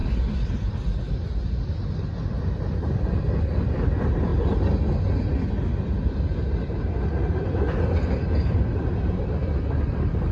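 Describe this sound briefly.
Freight cars rolling past on the near track: a steady, heavy rumble of steel wheels on rail.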